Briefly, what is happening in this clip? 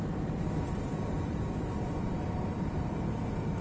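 A DAF DB250 double-decker bus on the move, heard from its upper deck: steady engine and road rumble with a held whine.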